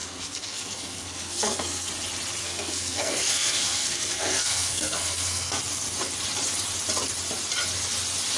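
Masala of browned onions, spices and tomatoes sizzling in oil in a pot while a spoon stirs it, scraping and knocking against the pan about once a second. The sizzle is louder for a second or two near the middle.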